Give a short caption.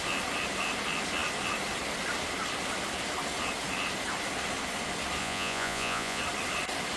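Steady rain, splashing on wet concrete, mixed with a thin stream of water pouring from above and a small garden cascade running over rocks.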